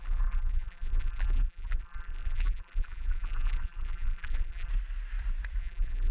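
Wind rumbling over a helmet-mounted action-camera microphone while skating fast. Over it, ice skate blades scrape the ice with each stride, and sharp clicks come from the hockey stick striking the puck as it is carried up the ice.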